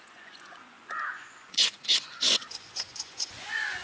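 Three loud, harsh bird calls in quick succession, about a third of a second apart, roughly two seconds in, with a few faint high chirps around them.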